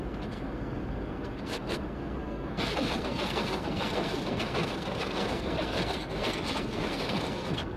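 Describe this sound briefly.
Plastic stretch wrap crackling as it is pulled off a hand-held roll and wound around a pallet, in two spells of rapid crackling.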